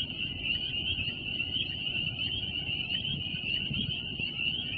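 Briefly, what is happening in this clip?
Dense chorus of insects: a steady, high-pitched buzzing that never lets up, over a low background rumble.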